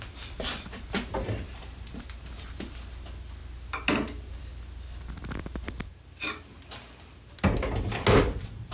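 Low steady hum of a wood lathe running, with light knocks and rubbing of a metal turning tool against the tool rest and workpiece. The hum cuts off about five and a half seconds in, then come a few scattered knocks, the loudest a sharp knock about two seconds later, and a short scrape near the end.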